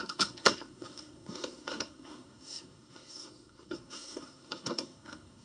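Irregular sharp clicks and small knocks from a break-glass fire alarm call point being worked at with a thin key or rod.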